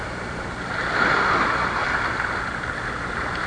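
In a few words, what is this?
sea waves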